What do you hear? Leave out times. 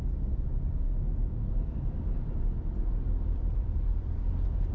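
Car driving, heard from inside the cabin.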